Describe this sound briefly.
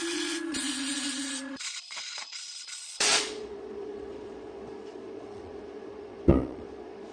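MIG welder tack-welding 11-gauge square steel tubing.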